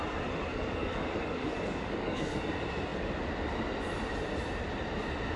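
Amtrak Silver Meteor stainless-steel passenger cars rolling past at close range, a loud, steady noise of steel wheels running on the rails.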